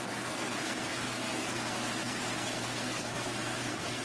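Steady rushing noise with a constant low hum, like kitchen machinery or running water.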